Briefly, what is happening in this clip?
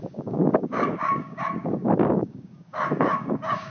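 Kennel dogs barking, mixed with a person's voice.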